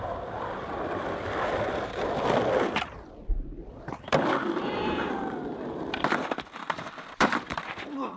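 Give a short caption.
Skateboard wheels rolling on concrete, broken by about eight sharp wooden clacks of the board popping and landing. The rolling cuts out abruptly and restarts a few times as separate runs follow one another.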